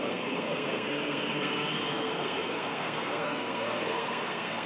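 Model train running past close by on the layout's track: a steady rolling rumble of wheels on rails and the locomotive's motor, swelling as it passes and loudest about two seconds in.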